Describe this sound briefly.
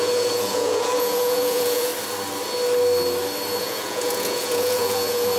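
Bissell PowerForce Helix Turbo upright vacuum cleaner running over low-pile carpet, its motor giving a steady high whine as it is pushed back and forth.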